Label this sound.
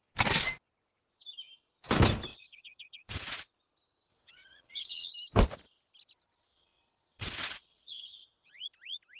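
toy trailer loading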